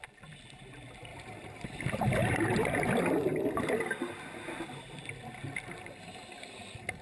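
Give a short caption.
Scuba diver's exhaled breath bubbling out of the regulator underwater.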